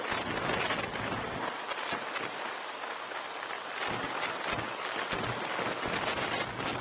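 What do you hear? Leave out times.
Wind rushing over a bike-mounted camera's microphone on a BMW motorcycle at road speed, with a low engine hum that drops out several times underneath.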